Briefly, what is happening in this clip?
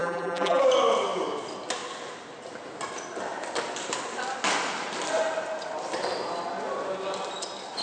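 Badminton rackets hitting shuttlecocks in a large reverberant hall: a steady run of sharp, irregular smacks from several games at once, with short high squeaks of sports shoes on the wooden court floor.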